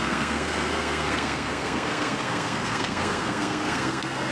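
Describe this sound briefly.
Heavy diesel engines running steadily under load: a wheel loader towing a loaded truck whose axle is broken.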